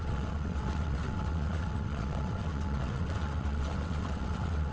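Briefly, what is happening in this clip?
Cabin noise of a Boeing 787-9 on the ground, heard from a window seat over the wing: the Rolls-Royce Trent 1000 engines and the airframe give a loud, steady rumble with a steady whine on top.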